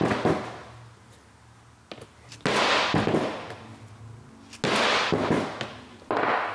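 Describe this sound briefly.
A mallet striking a metal leather punch down into a leather sheath on a wooden board, punching the stitching-hole marks along the sides. About ten sharp strikes come in groups of two or three, each with a short ring-out.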